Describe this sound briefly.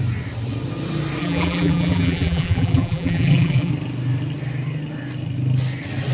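A motor vehicle engine running nearby, a low uneven hum that swells and fades.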